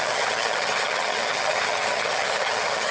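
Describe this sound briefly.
International 1566 tractor's turbocharged six-cylinder diesel running steadily under load while pulling a 16-row corn planter.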